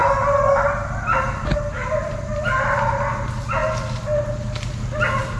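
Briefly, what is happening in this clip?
A pack of deer hounds baying.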